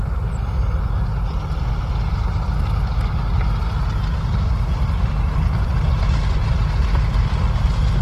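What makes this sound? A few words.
aircraft engine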